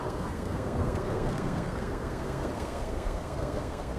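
Ocean surf washing against jetty rocks, with wind buffeting the microphone.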